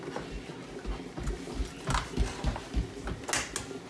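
Raw eggs being cracked on the rim of a stainless steel mixing bowl: a sharp crack about two seconds in and another about a second and a half later, among soft low thumps of the bowl being handled on the counter. A steady low hum runs underneath.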